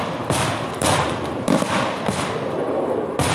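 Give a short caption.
Daytime aerial fireworks: a long, rapid, irregular series of loud bangs from bursting shells.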